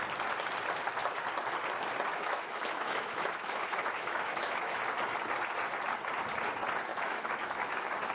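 Audience applauding, many people clapping at once in a steady, sustained round of applause.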